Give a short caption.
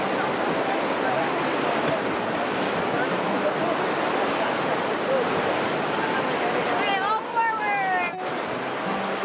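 Whitewater rapid rushing loudly around a raft in a narrow rock canyon, heard from aboard the raft. People on board shout a few times.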